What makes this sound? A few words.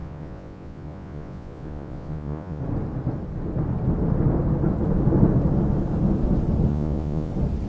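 thunder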